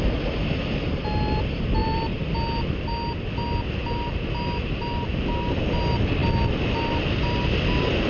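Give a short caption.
Wind rushing over the microphone in flight, with a paragliding variometer beeping steadily over it. Its beeps signal that the glider is climbing.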